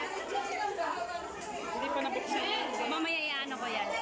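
Several people talking at once: overlapping chatter, with one higher-pitched voice standing out near the end.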